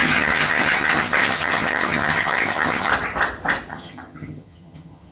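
A crowd applauding, a dense run of claps that thins out and dies away about four seconds in.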